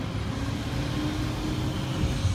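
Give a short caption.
Outdoor yard background of vehicle engines and traffic.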